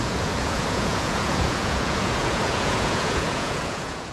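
Whitewater mountain creek rushing in a steady, dense wash of water noise, fading out near the end.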